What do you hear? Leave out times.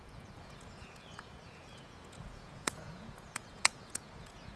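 Campfire of freshly added wood burning well, giving off sharp, irregular crackles and pops, about eight spread over the span.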